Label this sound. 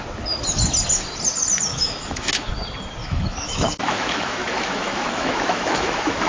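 stream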